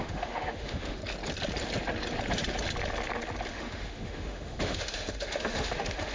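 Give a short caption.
Mountain bike riding down a dirt trail: a steady rumbling noise of tyres and bike on rough ground, dotted with many small rattles and clicks.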